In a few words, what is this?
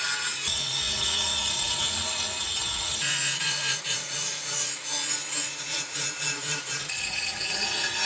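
angle grinder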